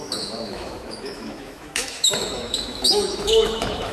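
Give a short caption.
Live basketball play in a large, echoing sports hall: the ball bouncing on the wooden court, short high-pitched squeaks of sneakers, and players calling out to each other.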